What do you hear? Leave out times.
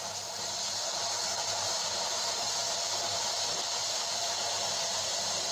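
Mustard oil sizzling and bubbling hard in a karahi as spices and mustard paste fry in it.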